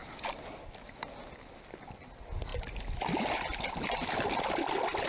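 Low water lapping at first. Then, about two and a half seconds in, irregular splashing and sloshing begin and grow louder as a landing net is dipped into the lake and a brook trout thrashes in the net.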